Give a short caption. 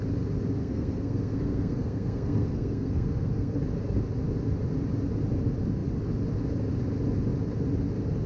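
Boat engine running steadily at an even pitch, with no change in speed.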